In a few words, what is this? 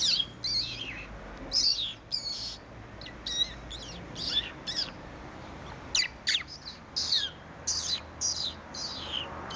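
parakeet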